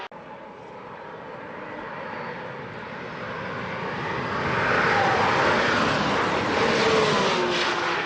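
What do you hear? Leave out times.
The Mercedes-AMG One's turbocharged 1.6-litre V6 is running hard on a race track, in several passes cut together.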